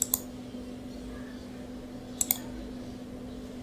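Computer mouse clicking twice, each a quick pair of ticks, about a quarter second in and again about two and a half seconds in, over a steady low hum. The clicks toggle layer visibility in Photoshop.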